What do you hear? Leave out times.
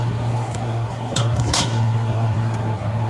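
Sticks of wood fed by hand into a small folding steel wood-burning stove, clinking and knocking against its metal sides eight or so times, over a steady low hum.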